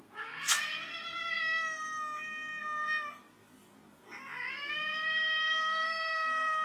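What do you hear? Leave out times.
Cat yowling: three long, drawn-out calls, each held at a steady pitch.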